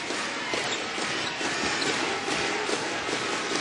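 Arena crowd noise during live basketball play: a steady din of many voices filling the arena.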